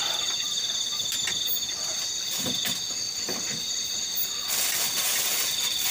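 Night insects, crickets, trilling steadily at a high pitch, faint, with a few soft clicks. About two-thirds of the way through a hiss comes in and carries on.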